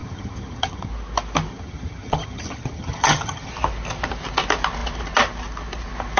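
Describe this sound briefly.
A cardboard trading-card booster box handled and opened by hand: scattered clicks and taps of fingers and cardboard flaps, a few of them louder snaps, over a low steady hum.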